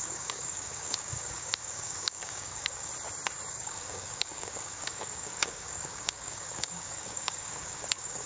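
Steady, high-pitched insect chorus, with finger snaps keeping a steady beat a little under twice a second.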